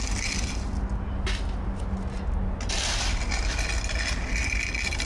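Coarse gravel crunching and clattering in rough bursts: a short one at the start, a brief one about one and a half seconds in, and a longer one through the second half.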